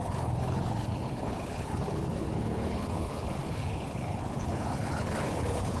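Steady road traffic noise: a continuous rumble of passing vehicle engines.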